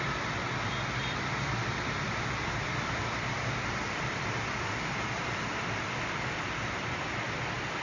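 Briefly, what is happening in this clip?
Heavy rain pouring steadily, an even hiss.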